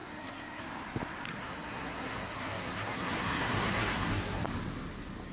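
A car driving past on an asphalt road: its tyre and engine noise swells to a peak about three and a half seconds in, then fades away.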